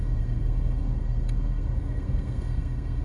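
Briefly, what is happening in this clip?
Car running, heard from inside the cabin as a steady low rumble.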